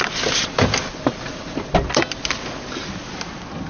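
Clicks and knocks of a camera being handled and moved about inside a parked car, over a faint steady background; the loudest knock comes about a second in and two more close together around two seconds in.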